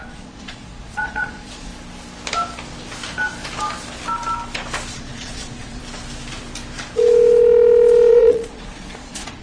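Telephone speakerphone being dialed: a string of short touch-tone keypad beeps over about five seconds, then one ringback tone of about a second and a half as the called line rings.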